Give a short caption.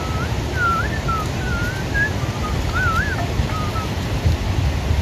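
A run of about a dozen short, wavering whistled notes, each sliding up and down, over a steady low rumble of wind on the microphone.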